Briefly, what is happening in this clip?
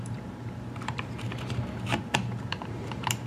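Scattered light clicks and taps, about ten of them at uneven intervals, from fingers handling a circuit board and the plastic case of an opened FrSky Horus radio transmitter, over a faint steady low hum.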